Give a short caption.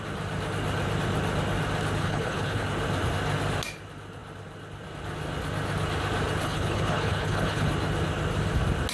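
Steel-forging tool working the veins into a hot steel leaf on an anvil.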